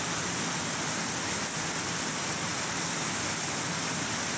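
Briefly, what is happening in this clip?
Heavy rain falling, a loud steady hiss with no let-up.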